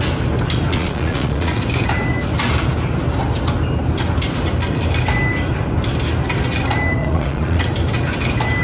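Quarters fed one by one into a Speed Queen commercial washer's coin slot, each dropping through the coin mechanism with a metallic click. Several short high beeps come through, over a steady low hum.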